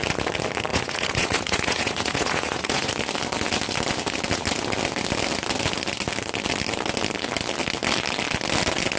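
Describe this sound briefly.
Firecrackers going off in a dense, continuous barrage of rapid bangs.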